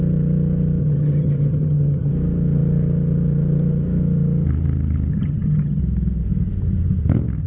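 Yamaha MT-07's parallel-twin engine running steadily. About four and a half seconds in its pitch drops lower, then there is a brief quick rise in pitch near the end before it settles back to a steady note.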